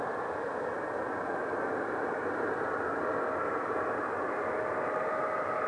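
Jet airliner's engines running as the twin-engine plane moves across the airfield: a steady rumble that grows louder, with a steady turbine whine coming in about halfway.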